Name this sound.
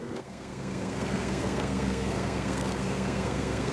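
engine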